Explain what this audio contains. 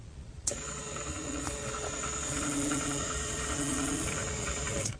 Spinning motor; close
Light projector motor spinning
metallic, motor, spinning